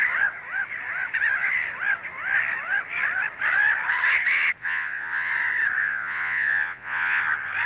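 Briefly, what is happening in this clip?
Swans calling on open water.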